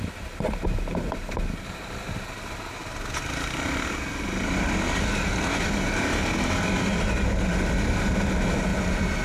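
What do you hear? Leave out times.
Motorcycle engine pulling away from a stop and running at road speed, with a steady low engine note and wind noise on the microphone.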